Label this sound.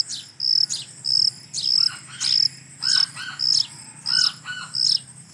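insect and birds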